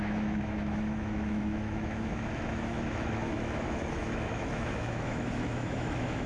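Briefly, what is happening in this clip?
Personal watercraft's Rotax 1503 three-cylinder engine running at speed, with heavy wind and water rush on the microphone and a faint high whine.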